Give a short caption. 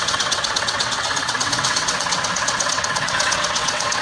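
Electric-motor-driven crank-wheel mechanism with flapping arms running at speed, its linkage and aluminium frame giving a rapid, even mechanical clatter.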